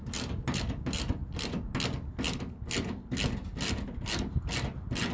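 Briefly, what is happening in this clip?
Socket ratchet clicking as it backs out a 13 mm tailgate bolt.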